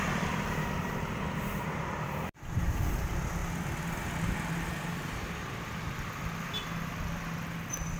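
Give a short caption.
Road traffic noise with motorbikes passing, heard from a moving rider.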